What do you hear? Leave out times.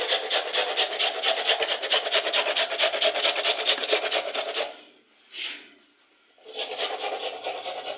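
Carrots being grated by hand on a metal grater.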